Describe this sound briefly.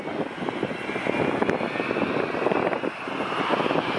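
McDonnell Douglas MD-80 airliner's rear-mounted Pratt & Whitney JT8D jet engines running at high power as the jet rolls along the runway: a rough, steady rumble with a faint high whine above it.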